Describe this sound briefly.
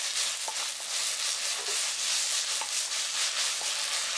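Seasoned kelp strips and green chilies sizzling in a frying pan while being stirred and tossed with a wooden spatula, with a dense, steady hiss.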